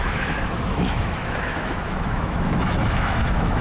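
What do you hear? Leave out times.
Steady low outdoor rumble.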